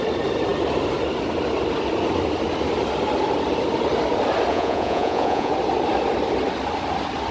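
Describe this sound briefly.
A metro train running through the station and slowing at the platform.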